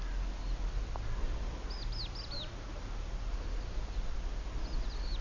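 Wind rumbling on the microphone, with a small bird giving quick runs of short, falling high chirps about one and a half seconds in and again near the end.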